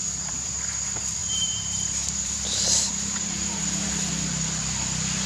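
Outdoor ambience: a steady high insect buzz throughout, a short high whistle about a third of the way in, and a low engine drone that grows louder in the second half.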